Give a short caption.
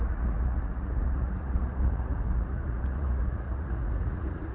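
Steady rush of wind on the microphone and road noise from an electric bike being ridden along a road, deepest in the low range.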